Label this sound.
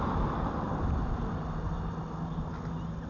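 wind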